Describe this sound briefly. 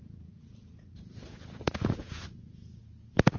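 Handling noise from a phone held against a cat.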